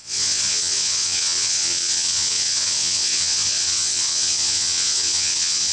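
Milky tea (chai) with loose tea leaves boiling and frothing in a metal pot on the stove: a steady hiss.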